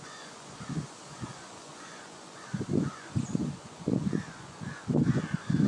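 Crows cawing repeatedly in the background. Irregular low bursts of noise grow louder through the second half and become the loudest sound near the end.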